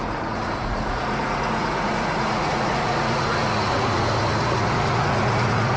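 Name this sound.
tractor engine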